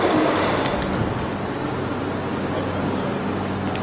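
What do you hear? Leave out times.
Electric tram pulling in alongside the platform.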